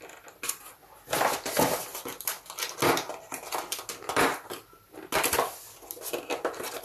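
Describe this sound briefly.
Cardboard boxes and plastic packaging being handled, rustled and crinkled in short irregular bursts.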